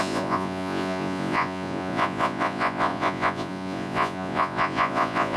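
A large top shell (turban snail shell) being rapped again and again on a concrete floor: sharp, hard knocks in quick runs of several a second, starting about one and a half seconds in.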